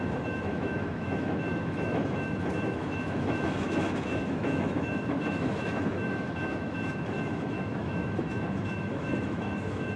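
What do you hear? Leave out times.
Freight train of loaded flatcars rolling past a grade crossing: a steady rumble and clatter of steel wheels on the rails, with the crossing warning bell ringing as a steady high tone.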